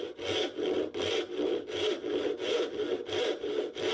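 Backsaw cutting a kerf across the end of a wooden hammer-handle tenon, making the notch for a wedge. The strokes are quick and even, about three a second.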